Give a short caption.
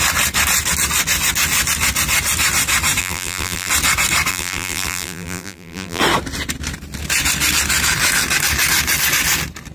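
Sandpaper rubbed rapidly back and forth by hand over the linings of motorcycle drum-brake shoes.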